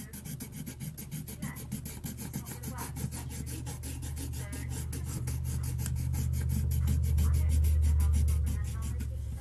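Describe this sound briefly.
Colouring pencil scribbling fast on paper, a rapid, even run of scratchy back-and-forth strokes with a couple of short breaks.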